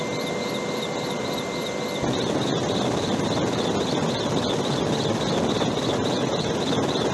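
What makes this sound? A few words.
jet aircraft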